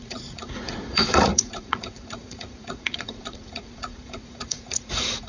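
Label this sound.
clock movement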